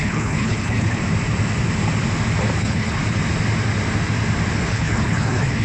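Steady low rumble with an even hiss and no distinct events: constant background noise of the room, of the kind made by ventilation or air handling.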